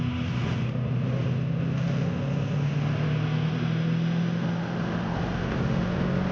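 A vehicle engine running at a steady speed, with wind and road noise.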